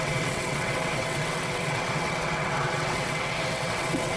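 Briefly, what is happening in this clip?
Boeing 777 jet engines at takeoff thrust: a steady, loud jet roar with a thin high whine running through it.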